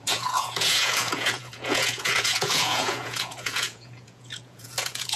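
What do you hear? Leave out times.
Close-miked chewing of powdery shaved ice: soft, crackly crunches in quick runs that come in several bouts, with short pauses between them.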